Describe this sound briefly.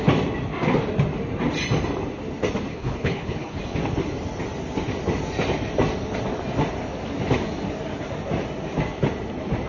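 DEMU train running at speed, heard from its open doorway: the wheels keep up a dense, irregular clatter over rail joints and points.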